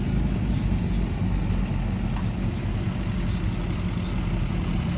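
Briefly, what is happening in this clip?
Several cars driving slowly past one after another, their engines running low with a few short revs.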